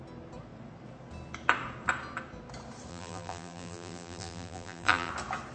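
Wire whisk stirring in a stainless steel saucepan, clicking against the pan, with a few sharp knocks of utensils on the pan about two seconds in and again about five seconds in. Sweetened condensed milk is being whisked into hot sugar-and-glucose syrup.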